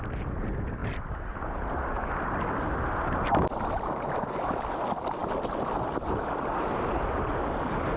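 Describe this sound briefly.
Sea water rushing and splashing past a surfer's action camera, with heavy wind buffeting on the microphone, as the surfboard moves through the water and whitewater.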